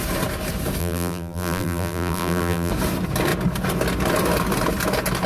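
Paper food wrapping and napkins crinkling and rustling as they are handled during a meal, a dense run of crackles starting about one and a half seconds in.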